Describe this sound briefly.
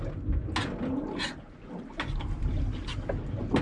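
Metal spoon stirring stew in a steel pot on a small stove, with irregular sharp clinks of the spoon against the pot over a low rumble in the boat's small cabin.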